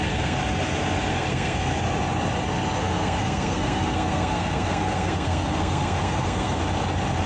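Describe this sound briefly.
Steady vehicle running noise: a low, even rumble with a thin steady tone above it.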